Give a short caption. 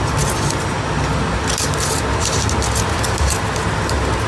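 Small white plastic power adapter being handled and set into a cardboard box tray.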